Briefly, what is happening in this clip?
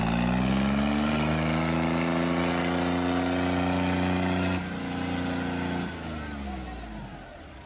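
John Deere tractor diesel engine at high revs under heavy pulling load.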